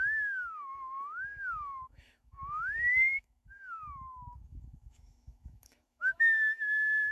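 A person whistling a short wandering tune, the pitch gliding up and down in a few phrases, then ending on one held note about a second long.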